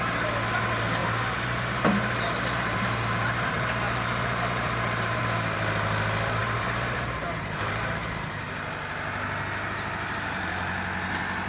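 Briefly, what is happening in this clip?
Tractor loader backhoe's engine running steadily while the front bucket pushes soil.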